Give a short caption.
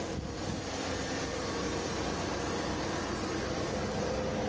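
1956 Cadillac Fleetwood's 365 cubic-inch V8 idling steadily.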